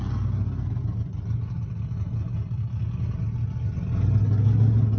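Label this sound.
truck engine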